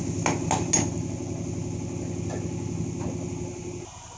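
A stirring spoon knocks sharply against a kadai three times in quick succession as garlic-ginger-onion paste is sautéed in oil. A low steady hum runs underneath and cuts off suddenly about four seconds in.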